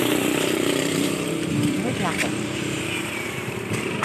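Road traffic: a passing motor vehicle's engine running steadily and fading as it moves away.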